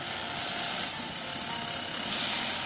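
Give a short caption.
Plasser & Theurer switch-and-crossing tamping machine at work on ballasted track: its diesel engine and hydraulics run steadily.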